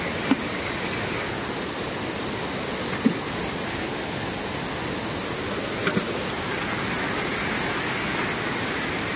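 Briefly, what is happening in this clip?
Rushing water of a stream running steadily, with a few light knocks now and then.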